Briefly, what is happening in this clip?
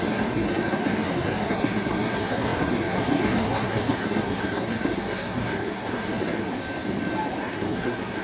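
BNSF coal train's coal cars rolling past, a steady loud rumble of steel wheels on the rails, with a thin steady high tone running under it.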